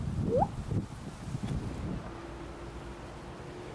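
Wind rumbling on the microphone outdoors, with a short rising tone about half a second in and a faint steady hum in the second half.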